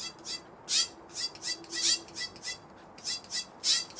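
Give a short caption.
Steller's jays calling.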